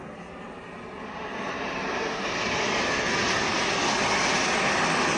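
Display jets flying past in formation, their engine noise swelling from about a second in to a loud, steady rush.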